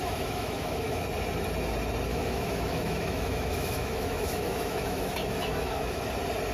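Steady background rumble and hiss of a busy night-market stall, with one sharp click about five and a half seconds in.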